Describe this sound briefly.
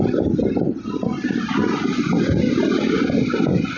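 Road and wind noise from a car driving along a street.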